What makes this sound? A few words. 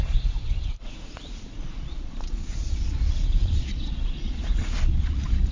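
outdoor ambience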